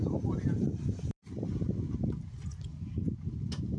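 Low rumble of wind buffeting a phone's microphone, with the sound dropping out for a moment just over a second in.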